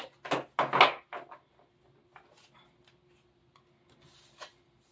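A deck of oracle cards shuffled by hand: a few quick papery swishes and slaps in the first second or so. Then scattered light clicks, and a card is slid across the table and laid down near the end.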